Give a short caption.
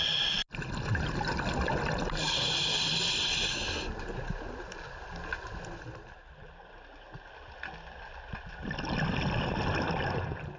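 Scuba diver breathing through a regulator underwater.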